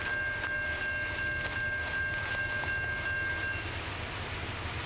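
Horn of an approaching diesel locomotive sounding one long held chord that cuts off about four seconds in, over the steady low rumble of the train.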